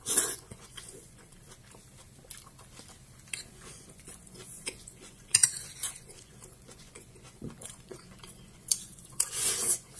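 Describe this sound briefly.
A metal spoon clinking and scraping on a ceramic plate, in scattered sharp clicks, between spells of chewing close to the microphone.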